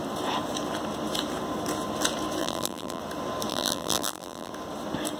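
Paper being handled on a table: light rustles and soft taps of a paper envelope and tracker card being picked up and set down, a few separate small noises over a steady background hiss.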